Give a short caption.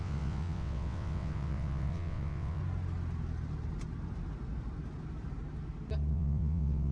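A Toyota Celica's 1.8-litre four-cylinder engine heard from inside the cabin while driving.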